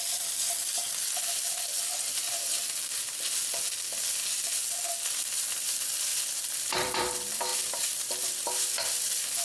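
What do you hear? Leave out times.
Diced onion, red pepper, garlic and ginger sizzling in hot oil in a pan while being stirred, the utensil lightly scraping and clicking against the pan.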